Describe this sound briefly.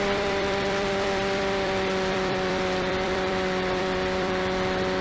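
RCTimer 5010 630KV brushless outrunner motor and propeller of an FPV delta wing running at steady throttle: a steady whine over wind rush on the onboard camera's microphone.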